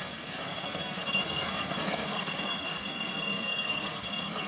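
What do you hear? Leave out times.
Aérospatiale SA 315B Lama helicopter running on the ground with its rotors turning. Its Turbomeca Artouste IIIB turbine gives a steady high-pitched whine of several tones over an even rush of engine and rotor noise.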